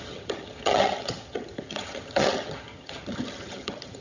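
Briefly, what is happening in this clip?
A large cardboard shipping box being opened: the packing tape is slit and the flaps are pulled apart, with rustling and scraping cardboard and several sharp snaps as the flaps come free.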